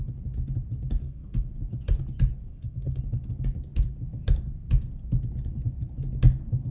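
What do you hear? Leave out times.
Typing on a computer keyboard.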